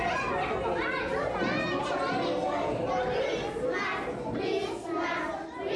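A group of young children's voices all at once, chattering and calling out over each other.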